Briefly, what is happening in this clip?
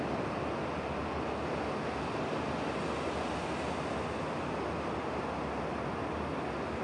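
Distant surf breaking on the shore, heard as a steady, even rush of sea noise without distinct wave swells.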